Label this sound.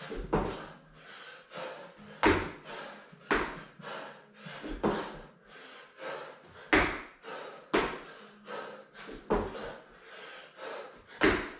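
burpees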